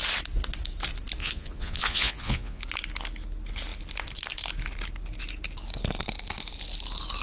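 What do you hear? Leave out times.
Plastic candy wrapper crinkled and torn open close to the microphone.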